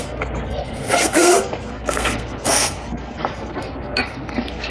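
Loud slurping as a whole piece of long-arm octopus (nakji) from a bowl of galbitang is sucked into the mouth, about four noisy slurps in the first three seconds. Soft chewing clicks follow.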